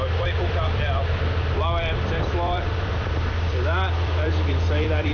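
A man talking over a loud, steady low mechanical hum that runs without a break.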